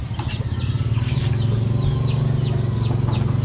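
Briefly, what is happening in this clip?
Outdoor ambience with birds calling.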